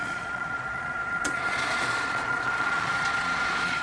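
Model train running on the layout track: a steady rolling hiss under a thin steady high tone, with one short click about one and a half seconds in.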